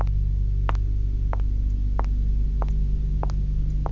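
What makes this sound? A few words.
footsteps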